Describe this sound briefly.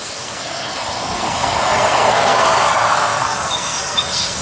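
Outdoor nature ambience.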